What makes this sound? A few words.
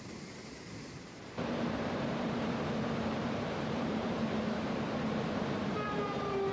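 dam release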